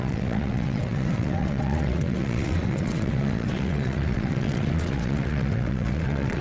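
Steady low rumble of outdoor urban background noise, with a few faint small ticks over it.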